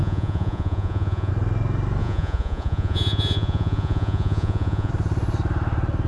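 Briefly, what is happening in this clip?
Bajaj Dominar 400's single-cylinder engine pulling away and running through city traffic, heard close up from on the bike.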